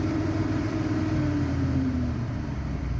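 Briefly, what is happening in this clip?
Mercedes army truck's diesel engine revving and holding high while the truck, stuck, strains to pull a tank on its trailer.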